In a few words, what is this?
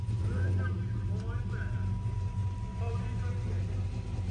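truck engine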